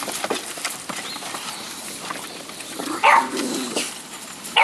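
Dogs wrestling in rough play: two short, sharp barks about a second and a half apart, with light scuffling in between.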